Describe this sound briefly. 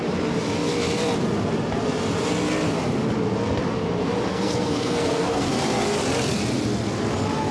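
Pack of 360 wingless sprint cars with V8 engines running laps on a dirt oval. The engines rise and fall in pitch as the cars pass one after another.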